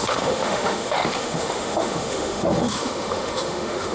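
Baked tortilla chips crunching and crackling: a handful of short, irregular crackles, the loudest about a second in and near three seconds in.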